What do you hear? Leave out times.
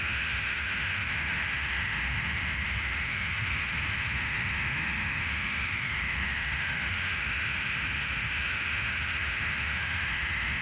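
Experimental noise-drone score: a loud, unbroken wall of hiss and rumble with steady high tones.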